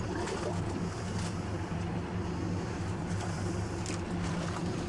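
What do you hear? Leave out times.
Boat engine running steadily, a low hum that does not change, with a few small clicks over it.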